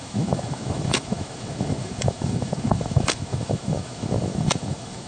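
Inside a slowly rolling car: a low, uneven rumble with small ticks, and four sharp clicks roughly a second apart.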